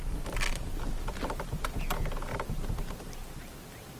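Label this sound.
fishing pliers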